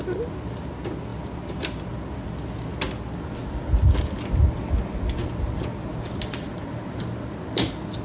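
Mesh air filter being pushed back by hand into a ceiling fan coil's plastic grille: scattered light clicks and taps from the filter frame and its clips, with a few dull thumps around the middle.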